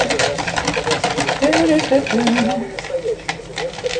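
Whisk beating thin pancake batter in a bowl: rapid, rhythmic clicks of the wires against the bowl's side that thin out about three seconds in.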